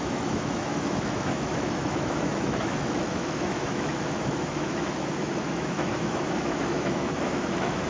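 Steady, even rushing noise with no distinct knocks or engine tones.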